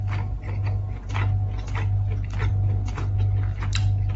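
A person chewing a mouthful of soft cooked mackerel with faint, regular wet mouth clicks, about two to three a second, over a low steady hum.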